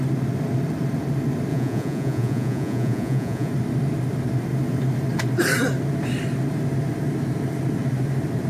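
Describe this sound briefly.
Steady jet airliner cabin noise at a window seat in flight: the engines and the air rushing past make a constant low-pitched drone.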